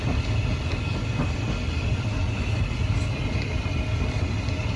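Steam locomotive coasting with the regulator shut, heard from the footplate: a steady low rumble of the wheels and running gear on the rails, with light clicks.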